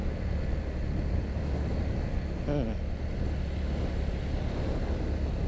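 Kawasaki W175's air-cooled single-cylinder engine, fitted with an aftermarket exhaust, running steadily while the bike is ridden, mixed with a steady low rush of wind on the microphone.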